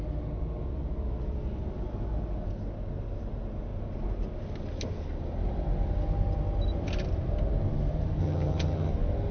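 Engine and road noise of a car driving slowly through city traffic, heard from inside the car. The engine pitch rises a little in the second half, and a few sharp clicks sound.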